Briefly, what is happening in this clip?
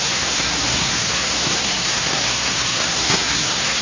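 Steady hiss with a low hum, the background noise of an old film soundtrack.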